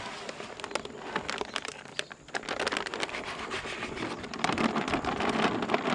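A clear plastic bag crinkling and rustling as it is handled and tipped, with dry powdered cement pouring out of it into a plastic tub. It gets louder from about four and a half seconds in.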